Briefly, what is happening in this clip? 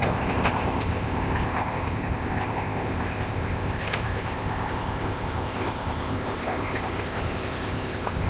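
Heavy diesel earthmoving machinery, a bulldozer and dump truck, running steadily under load, with a few short knocks now and then.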